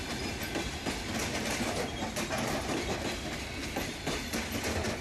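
Passenger coaches rolling past close by, their wheels clicking and knocking irregularly over the rails above a steady rumble.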